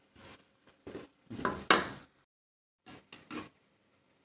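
Wooden spatula stirring thick masala in a cooking pot, scraping and knocking against the pan in a run of short strokes, the loudest about two seconds in. After a brief cut to silence, three quick taps.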